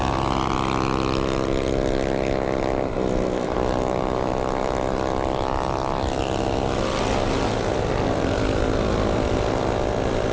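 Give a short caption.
Several mini bike engines running together, their pitches rising and falling as riders throttle on and off.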